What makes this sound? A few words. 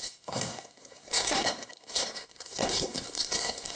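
plastic wrap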